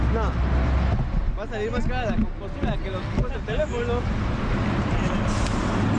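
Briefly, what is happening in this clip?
Road noise from a bike-mounted camera: passing traffic and a steady low wind rumble on the microphone while riding downhill.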